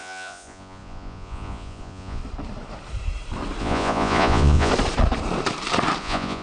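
An enduro mountain bike passing at speed on a dirt trail: tyres rolling and skidding over dirt and rocks, with chain and frame rattle. It swells a little after halfway and is loudest for the next couple of seconds.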